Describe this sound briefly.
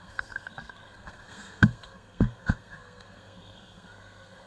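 Camera handling noise: scattered rubbing, clicks and knocks.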